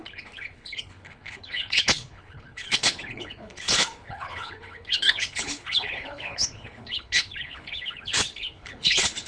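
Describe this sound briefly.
Budgerigars chattering.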